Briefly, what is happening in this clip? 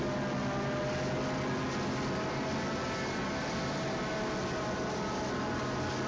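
Forage harvester running under load while cutting and chopping sorghum: a loud, steady machine drone of engine and cutting header.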